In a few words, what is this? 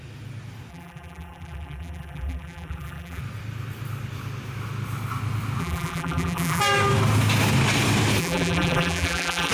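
train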